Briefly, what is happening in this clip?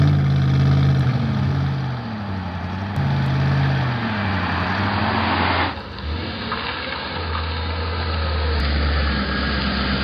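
Old truck's engine driving up, its pitch rising and falling several times as it revs and changes speed.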